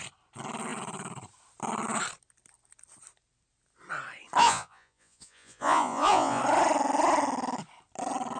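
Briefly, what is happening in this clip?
Dog play-growling in repeated bouts while chewing a rubber Kong ball.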